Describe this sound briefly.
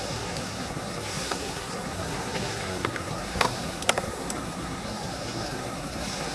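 Tabletop mist fountain running: the steady low hum and water noise of its small pump and mister.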